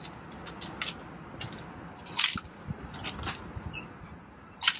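Lead-acid 12-volt batteries being shifted and set down on a concrete pad: a series of short scrapes and knocks, the loudest about two and a half seconds in and just before the end.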